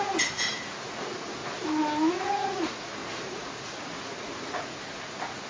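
A cat meowing twice: a short meow ending just after the start and a longer one about one and a half seconds in that dips and then rises in pitch. Two faint sharp clicks come about half a second in.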